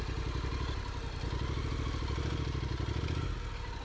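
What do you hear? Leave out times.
Honda NC750X's parallel-twin engine running as the motorcycle is ridden, its note rising and falling with the throttle.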